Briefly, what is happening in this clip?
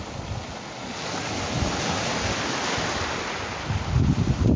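Small waves washing in and out over a pebble beach, the surf swelling and ebbing.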